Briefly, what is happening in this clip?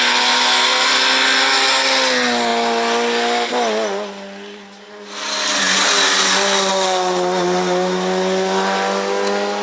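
Peugeot 106 hillclimb car accelerating hard up the course. The engine note climbs in pitch and drops at each upshift, over several passes that swell and fade.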